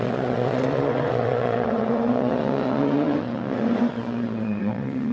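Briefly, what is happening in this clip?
Race-tuned 3.0-litre straight-six of an Austin Healey 3000 MkII on triple Weber carburettors, driven hard: the engine note climbs through the revs and drops away on each lift, over and over as the car passes.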